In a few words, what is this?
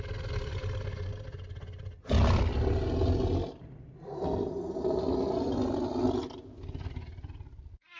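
fishing cat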